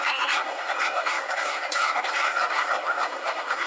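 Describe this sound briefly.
Wire whisk scraping and clicking rapidly against a saucepan, stirring flour into hot oil to make a roux.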